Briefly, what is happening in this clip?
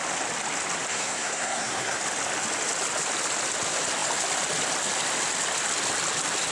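Small forest creek spilling over rocks in a little cascade.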